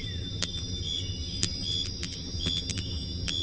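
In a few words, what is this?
crickets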